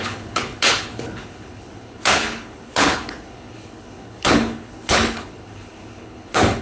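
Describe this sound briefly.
Soft bread dough being slapped down hard onto a countertop and folded by hand during kneading.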